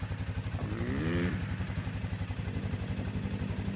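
Suzuki KingQuad ATV engine idling steadily, briefly louder about a second in.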